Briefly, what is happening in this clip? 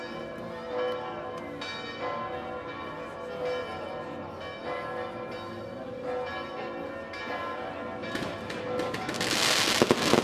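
Church bells pealing.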